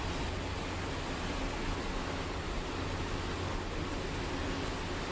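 Steady rushing air noise with a heavy low rumble, like a fan's airflow buffeting the phone's microphone.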